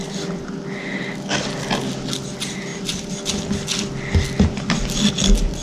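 Kitchen knife scoring the skin of a whole trout on a cutting board: faint slicing and scraping strokes with small clicks, over a steady low hum.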